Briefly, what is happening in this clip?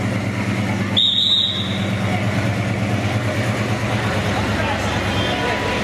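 Engines of vintage rally cars running at low speed as they pass one after another, with a crowd talking.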